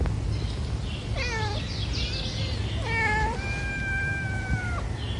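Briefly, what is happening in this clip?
Several stray cats meowing for food.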